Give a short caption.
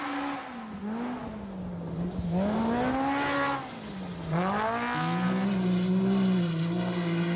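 Side-by-side UTV race buggies' engines revving hard as they pass on a dirt track, the pitch rising and falling over and over as the drivers get on and off the throttle. There are several separate passes, with brief quieter gaps between them.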